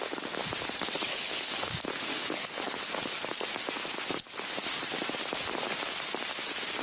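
Hail shower: a steady hiss with many irregular small ticks of hailstones striking. A sharper click comes about four seconds in.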